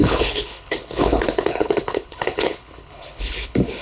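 Hands shaking a Magic 8 Ball: a run of rapid rustling clicks for about two seconds, followed by a few softer handling knocks.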